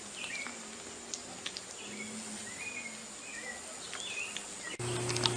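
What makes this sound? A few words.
animal call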